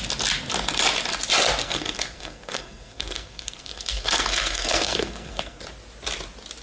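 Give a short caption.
Foil wrappers of Panini Select basketball card packs crinkling and tearing as the packs are ripped open by hand.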